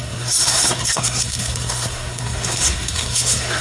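RC rock crawler climbing slowly over granite boulders: tyres and chassis scraping and clicking on the rock, with two sharp knocks about half a second and a second in.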